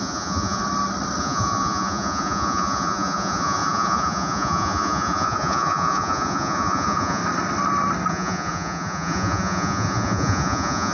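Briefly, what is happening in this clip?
Diesel engine of a heavy earthmoving machine working steadily.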